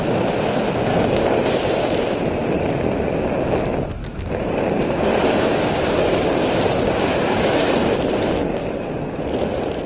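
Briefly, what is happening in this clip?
Airflow buffeting the microphone of a paraglider in flight: a steady rushing rumble that swells and drops in gusts.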